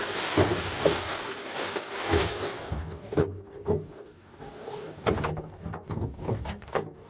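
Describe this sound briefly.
Things being handled and moved in a motorhome storage cupboard as a portable barbecue is got out.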